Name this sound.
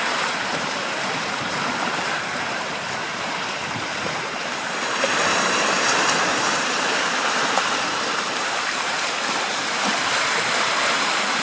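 sea waves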